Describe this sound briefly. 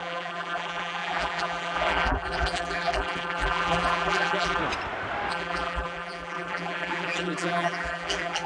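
Live college basketball game sound in a large arena: a basketball bouncing on the hardwood court and many short squeaks from players' shoes over a steady crowd murmur.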